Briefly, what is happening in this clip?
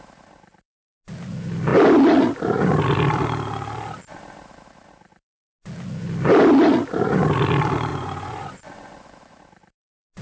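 A big cat's roar.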